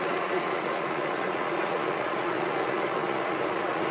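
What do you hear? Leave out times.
1963 Adcock & Shipley 1AG milling machine running, a steady rumbling from the output-shaft drive at the back of the head with a clicking mixed in. The noise comes from a failed rear bearing on the output shaft, starved of grease.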